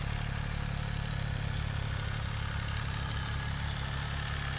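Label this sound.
motorcycle engine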